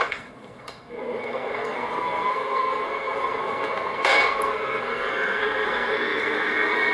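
Stand mixer motor starting about a second in and running steadily on low speed with a whine, its paddle attachment beating butter and sugar in a glass bowl. A single sharp knock about four seconds in.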